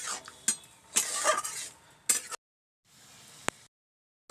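Metal spatula scraping and stirring greens frying in a metal kadai, in short scrapes and knocks, broken twice by abrupt cuts to silence; a single sharp click just before the last cut.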